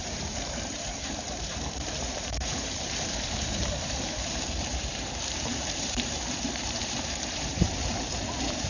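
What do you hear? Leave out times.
Plaza fountain jets spraying and splashing down onto wet paving: a steady watery hiss.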